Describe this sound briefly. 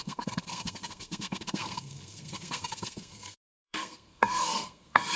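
A metal spoon scrapes and stirs dry flour around a dry nonstick frying pan as the flour toasts, in a fast, continuous run of short scraping strokes.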